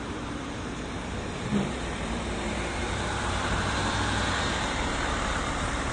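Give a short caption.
Steady outdoor traffic noise with a low hum underneath.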